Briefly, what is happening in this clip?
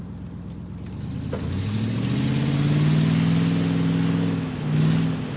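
Lifted Nissan Xterra's engine running steadily.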